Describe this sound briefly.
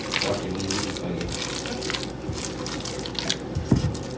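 Spatula stirring a thick, wet chicken-and-ricotta mixture in a pan: uneven wet scraping with scattered small clicks and taps against the pan.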